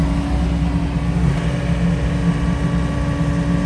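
SANY SY80U mini excavator's diesel engine running steadily, with a constant whine from the machine as the boom swings round.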